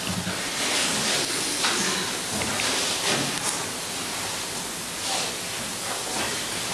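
Steady hiss of noise with a few faint clicks.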